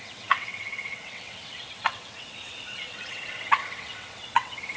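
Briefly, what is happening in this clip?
Wild turkey gobblers gobbling in the distance.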